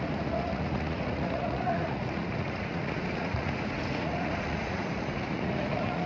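Steady rushing noise of a flooded, muddy river in spate, mixed with falling rain.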